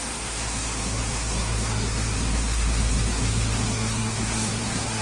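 Waterfall rushing into a rock pool as a steady hiss, with a low rumble underneath that sets in at the start and is loudest about halfway through.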